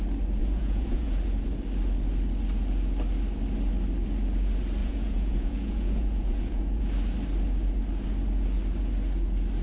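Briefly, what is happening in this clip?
Car driving on wet roads: a steady engine and road rumble, with the hiss of water under the tyres.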